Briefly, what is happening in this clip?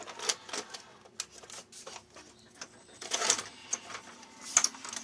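Irregular plastic clicks, knocks and rattles as the parts of a dismantled HP Deskjet 2510 inkjet printer are handled and worked loose by hand.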